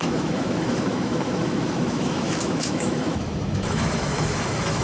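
Gym treadmill running steadily at 3 mph on a 12 incline, motor and belt with walking on it. A few short, sharp clicks near the start and again about two and a half seconds in.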